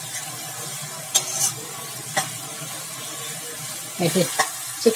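Browned sliced onions sizzling steadily in hot oil in a metal wok. A metal spatula scrapes the pan a few times as they are stirred.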